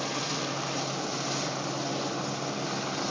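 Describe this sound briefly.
Helicopter hovering low over water, its rotor and engine running steadily and loudly while it dips and fills a hanging water bucket.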